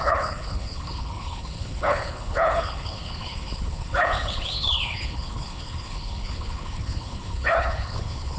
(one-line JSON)
{"title": "Shuishang Ln., Puli Township - Birds singing", "date": "2016-04-20 07:12:00", "description": "Bird sounds\nBinaural recordings\nSony PCM D100+ Soundman OKM II", "latitude": "23.93", "longitude": "120.90", "altitude": "758", "timezone": "Asia/Taipei"}